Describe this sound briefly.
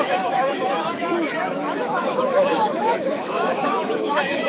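Several people talking at once, with overlapping chatter and no single voice clear.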